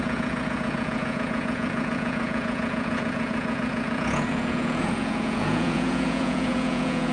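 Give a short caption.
2006 JCB 3CX backhoe loader's diesel engine running steadily. Its note rises and falls a few times as the backhoe arm and bucket are worked hydraulically, and a faint high whine comes and goes alongside.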